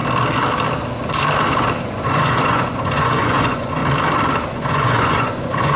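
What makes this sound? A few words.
axle hub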